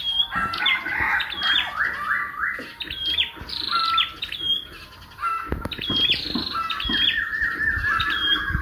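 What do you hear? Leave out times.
Flowerpecker calls used as a trapping decoy.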